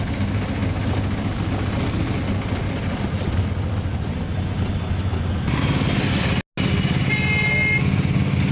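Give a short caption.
Auto-rickshaw engine running steadily under the passengers, heard from inside the open cabin in city traffic.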